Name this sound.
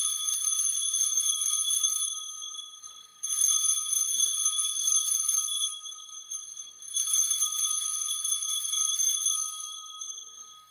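altar bell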